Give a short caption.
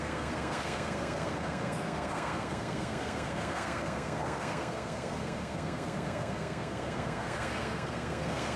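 Steady road and engine noise of a moving vehicle heard from inside.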